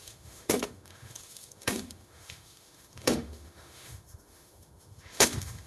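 Four sharp cracking hits, one to two seconds apart, the last the loudest: a cheap box fan's plastic parts being smashed.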